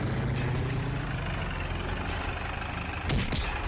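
A motor engine runs steadily, with a sharp thump about three seconds in.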